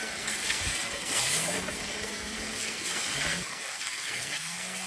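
Mountain stream rushing steadily. A faint low drawn-out tone twice rises in pitch and then holds level over it.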